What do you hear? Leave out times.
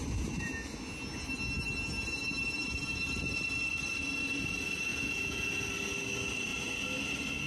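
Thameslink Class 700 electric multiple unit moving along the platform: a steady high electric whine over wheel-on-rail rumble.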